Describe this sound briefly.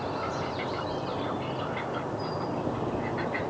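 Great blue heron nestlings' begging calls: rapid trains of clacking notes, repeated over and over.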